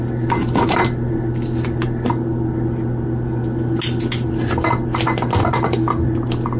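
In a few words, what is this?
kitchen utensils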